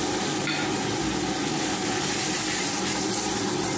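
Onion, tomato and ginger-garlic spice masala sizzling steadily in mustard oil in a kadai while a metal spatula stirs it, the masala being fried down (kosha).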